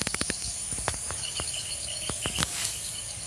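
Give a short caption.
Steady high-pitched insect drone of the forest, with faint rapid chirping pulses.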